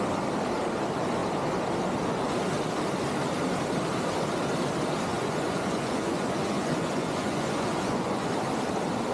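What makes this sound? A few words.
noise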